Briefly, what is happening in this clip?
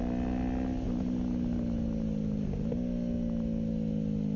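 Yamaha R3's parallel-twin engine ridden hard, its note climbing under throttle and dropping sharply at each gear change, with a few quick swoops and jumps in revs, over a steady low wind rumble.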